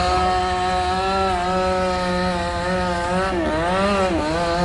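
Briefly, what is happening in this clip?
Chainsaw running at high revs while cutting through a large branch of a sao tree.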